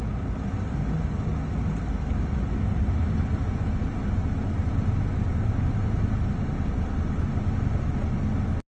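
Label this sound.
vehicle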